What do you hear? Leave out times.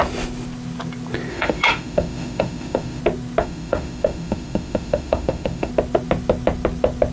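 Ink pad dabbed over and over onto a clear stamp on an acrylic block.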